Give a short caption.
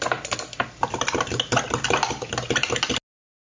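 Breakfast being cooked on an electric stove: repeated knocks and clatter of dishes, a pan and utensils, stirring, and the hiss of a frying pan.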